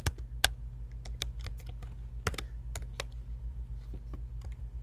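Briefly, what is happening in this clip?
Typing on a computer keyboard.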